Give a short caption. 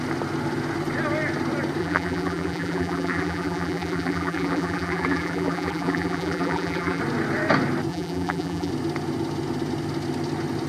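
A steady low hum over an even hiss, with faint voices now and then in the background.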